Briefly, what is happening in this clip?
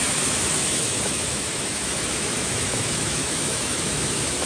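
Indoor rock waterfall splashing steadily into its pool, a constant rushing hiss.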